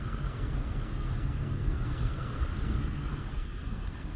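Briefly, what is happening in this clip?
Busy town street ambience: a steady rumble of passing car traffic with people's voices mixed in.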